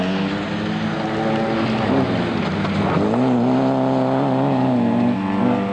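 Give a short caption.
Rally car engines revving hard, their pitch climbing and dropping again and again through gear changes, with tyres skidding on loose gravel as the cars slide through corners.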